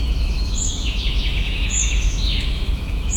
source of the river Wuhle, light flow of water, spring forest ambience, an aircraft
(SD702, AT BP4025)
Ahrensfelde, Germany, 28 March 2015, 15:20